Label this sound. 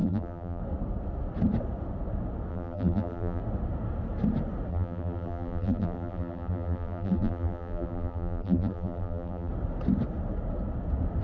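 windshield wiper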